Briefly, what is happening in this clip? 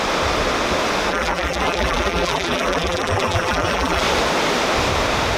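Small sea waves washing steadily onto a rocky shore, a constant surf hiss, with irregular low rumbles of wind on the microphone.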